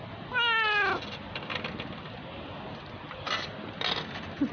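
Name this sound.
cat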